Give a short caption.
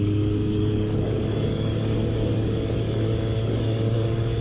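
Motorcycle engine pulling uphill under steady throttle.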